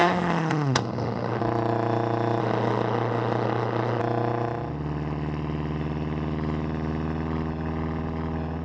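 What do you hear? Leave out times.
Exhaust note of a 700 hp turbocharged Subaru STI's flat-four through a Tomei Expreme Ti titanium cat-back and catless downpipe, heard at the tailpipe on the move.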